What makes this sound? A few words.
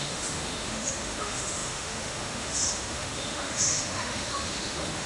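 birds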